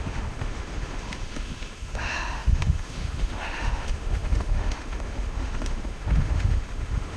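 Mountain bike riding over a rough dirt trail: irregular clicks and rattles from the tyres on stones and from the chain and frame, with gusts of wind rumbling on the camera microphone.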